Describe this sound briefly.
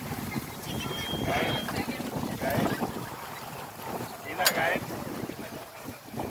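A boat running on open water, with wind buffeting the microphone and a jumble of voices throughout.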